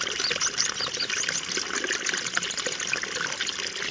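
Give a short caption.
Running water trickling and splashing steadily, a dense patter of small splashes over a continuous rush.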